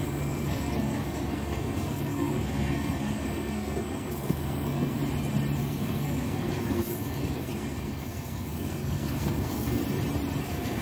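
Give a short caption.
Passenger train coaches rolling past at close range.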